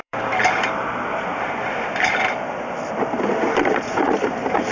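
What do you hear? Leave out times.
Sewer inspection camera and its push cable being pulled back through the drain pipe: irregular clicks and knocks over a steady equipment hum.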